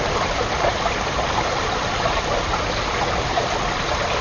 Bergisch Gladbach, Frankenforst, Saaler Mühle, Bach, Plätschern